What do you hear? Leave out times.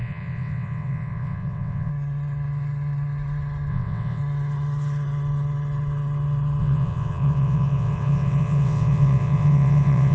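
Joyance JT10L-606QC agricultural sprayer-fogger drone flying a fogging pass.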